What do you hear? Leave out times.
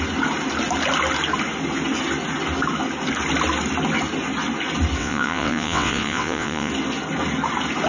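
Bathroom tap running steadily into the sink, with irregular splashes as a face is rinsed by hand under it, washing off a clay face mask with hot water.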